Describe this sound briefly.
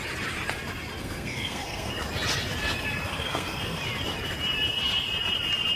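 Bird calls.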